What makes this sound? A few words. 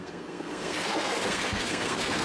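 water splashing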